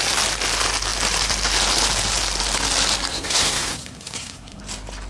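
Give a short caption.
Clear plastic packaging bag crinkling as it is handled and pulled open.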